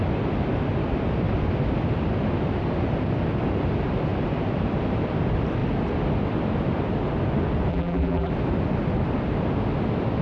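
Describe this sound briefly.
Steady, even rushing noise of the riverside outdoors, with no bird calls or other distinct sounds in it.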